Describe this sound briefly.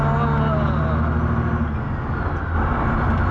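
Diesel engine of a semi truck, heard from inside the cab, running steadily at low speed.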